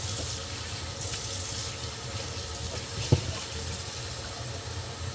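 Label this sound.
water tap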